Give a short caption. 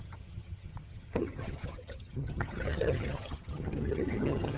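A kayak paddle dipping and pulling through calm river water beside an inflatable kayak, in an uneven series of splashes and drips.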